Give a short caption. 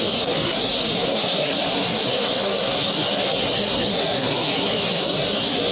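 A steady din of many caged show birds, canaries and finches, chirping at once over a constant background rumble, with many short high chirps throughout.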